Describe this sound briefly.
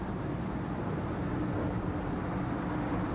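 Space Shuttle orbiter Endeavour rolling out on its main landing gear with its drag chute deployed: a steady rumbling noise with a faint low hum.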